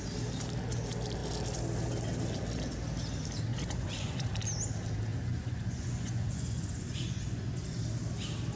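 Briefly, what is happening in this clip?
Forest ambience.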